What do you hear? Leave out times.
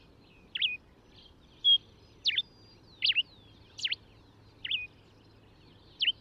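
Common diuca finch (Diuca diuca) singing.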